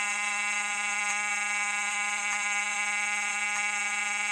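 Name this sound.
fire alarm horn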